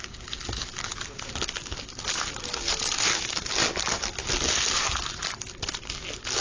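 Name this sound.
foil wrapper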